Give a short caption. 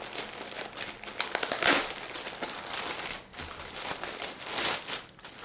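Clear plastic bag crinkling and rustling irregularly as hands open it to get at the folded fabric kit inside.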